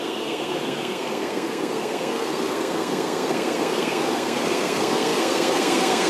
Soundscapes > Nature
Early Morning Windchimes and Birds 51025
Audio recording of sounds taken from my condo's deck. It was a few hours before sunrise and the birds began to chirp. It was also windy so I managed to record a "soup" consisting of bird chirps, wind, and windchimes. Recorded with a Zoom H6 Essential . Edited in AVS Audio editor.